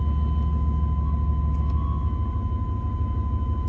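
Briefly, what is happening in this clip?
Old Chevy/GMC pickup's engine running steadily, heard from inside the cab, with a constant high-pitched whine from the alternator, which is screaming. A few sharp clicks come from dash switches being worked.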